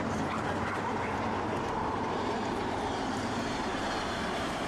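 Steady rumbling background noise with a low hum, with a few faint brief sounds in the first second or two.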